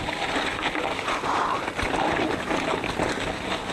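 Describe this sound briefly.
Specialized Enduro Comp 650b mountain bike on Maxxis Minion tyres descending a rocky trail: tyres crunching over loose stones and the bike rattling.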